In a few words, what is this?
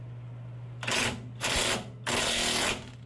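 impact wrench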